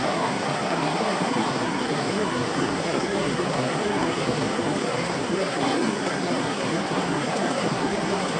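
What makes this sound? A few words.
river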